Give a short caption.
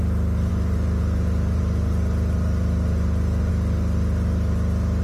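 Steady low mechanical hum of a running engine, holding one pitch with a fine even pulse.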